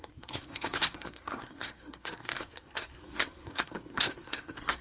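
Light metallic clicks and clinks as a screwdriver works a ground screw down on a gang of wired duplex outlets, their metal mounting straps and the copper ground wire knocking together. Irregular ticks, roughly two or three a second.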